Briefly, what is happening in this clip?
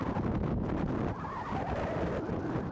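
Wind buffeting the microphone in a steady rumble, with distant drawn-out shouts rising and falling in pitch over it.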